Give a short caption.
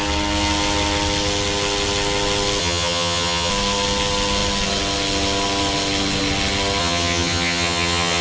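Power drill with a masonry bit boring holes into a brick wall for Tapcon masonry screws.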